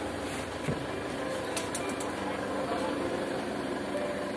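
Truck camper's wooden pull-out bed platform being pulled out by hand: one sharp knock about a second in, then a few faint clicks, over a steady background hum.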